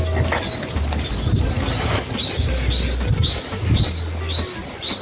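A bird chirping over and over, a short high note about twice a second, with a few soft knocks and handling sounds underneath.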